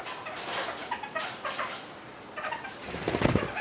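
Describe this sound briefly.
A kakariki pecking and foraging in a clay dish of chopped vegetables and in wood-chip litter: a run of small beak taps and rustles.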